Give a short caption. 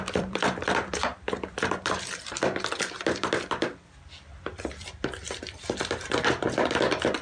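A utensil stirring and scraping a sticky mix of glue and shaving foam in a plastic bowl, working in the colouring for homemade slime: rapid, irregular clicks and scrapes.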